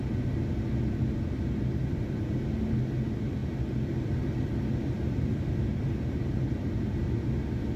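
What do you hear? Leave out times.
Steady low rumble of road and engine noise heard inside a moving car's cabin.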